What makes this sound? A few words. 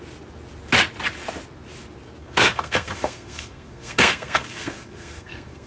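battle rope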